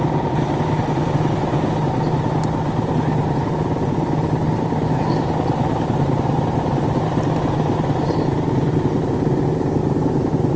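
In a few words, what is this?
motorcycle engine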